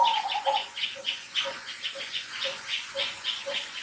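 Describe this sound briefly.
Outdoor chorus of birds and insects.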